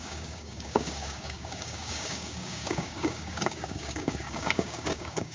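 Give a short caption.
A large cardboard box handled and lowered over a small tree, with scattered scrapes, taps and rustles of cardboard against leaves, over a steady low hum.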